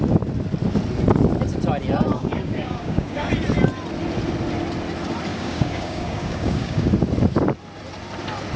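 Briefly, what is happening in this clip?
Wind buffeting the microphone over the low rumble of a yacht motoring past, with snatches of people's voices.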